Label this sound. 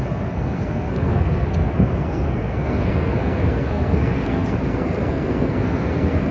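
vehicle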